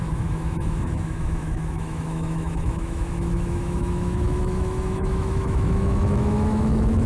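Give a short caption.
Kawasaki ZX-6R inline-four sport-bike engine running hard at track speed.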